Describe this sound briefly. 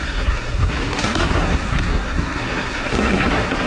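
Wind rushing over the camera microphone while a mountain bike rolls fast over dirt singletrack, with tyre crunch and the bike rattling over bumps.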